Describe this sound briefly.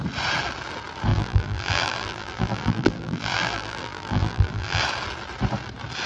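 Fireworks display: a run of deep booms and sharp cracks from shells launching and bursting.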